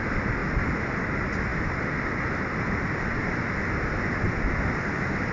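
Steady rush of surf from a rough sea, with light wind buffeting on the microphone.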